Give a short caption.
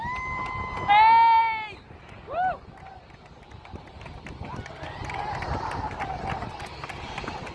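Crowd of spectators shouting and cheering, with long, loud held yells.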